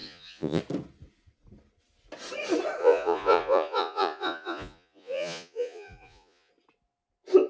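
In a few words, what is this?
laughter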